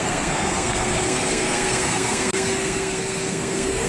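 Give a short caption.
Ocean surf washing on a beach.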